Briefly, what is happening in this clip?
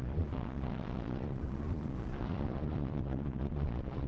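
Wind buffeting the microphone of a camera carried by a skier going fast downhill, a loud steady rush that starts abruptly, mixed with skis scraping over the snow and a few sharp clicks.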